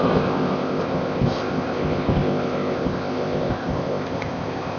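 Jet engines of an AirAsia Indonesia Airbus A320 climbing away after takeoff: a steady distant drone with a low hum in it, slowly fading.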